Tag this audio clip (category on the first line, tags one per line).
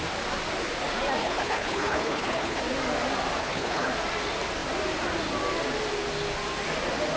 Speech > Conversation / Crowd
adults
ambience
atmosphere
birds
children
crowd
crowded
field-recording
fountain
holy
hubbub
kids
lively
men
miracle
miraculous
people
Philippines
pilgrims
reverberant
Saint-Padre-Pio
sanctuary
Santo-tomas
soundscape
voices
walla
water
white-noise
women